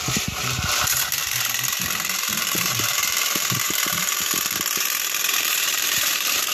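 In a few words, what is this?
plastic toys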